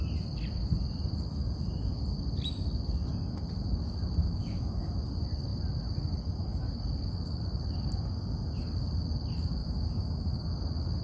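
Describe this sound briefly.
Steady high-pitched drone of crickets or cicadas over a low rumble, with short bird chirps scattered throughout.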